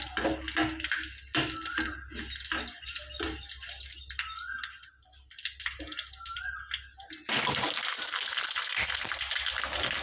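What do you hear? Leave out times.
Curry leaves and a dried red chilli frying in hot oil in a small iron tempering pan: steady sizzling with many small crackles and pops.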